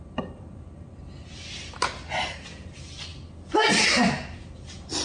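A woman sneezes once, loudly, about four seconds in, after a sharp breath in. The sneeze comes from hay fever.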